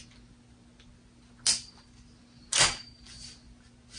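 Two sharp metallic clicks about a second apart as sections of a projector screen's metal frame poles are fitted together, each leaving a brief high ring, with light handling rustle around them.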